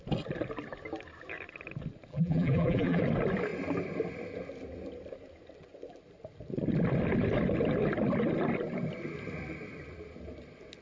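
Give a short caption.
Scuba diver's regulator breathing underwater.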